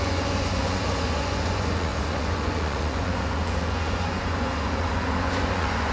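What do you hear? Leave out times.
Hydraulic excavator's diesel engine running steadily at demolition work.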